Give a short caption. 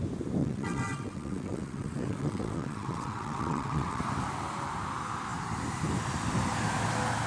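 City street traffic.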